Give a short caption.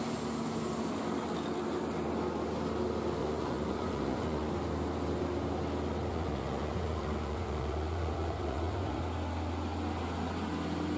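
Diesel engine of a UD Nissan Diesel dump truck running under load as it climbs the hill and passes close by.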